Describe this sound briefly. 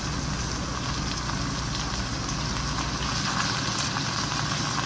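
Eggs, bell peppers and sun-dried tomatoes frying in oil in a pan on low heat: a soft, steady sizzle.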